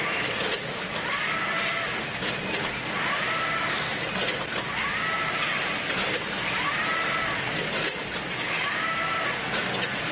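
Linear combination weigher running with rice: a steady machine noise with grains rattling and pouring off the belt feeders, scattered clicks, and a short rising whine that repeats about every second and a half to two seconds.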